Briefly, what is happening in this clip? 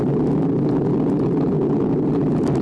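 Loud, steady wind rumble on the microphone of a camera riding on a moving bicycle, with a few faint ticks and rattles.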